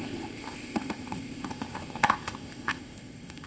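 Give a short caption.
Scattered clicks and light knocks of a plastic analog multimeter case being unscrewed and its back cover pried off.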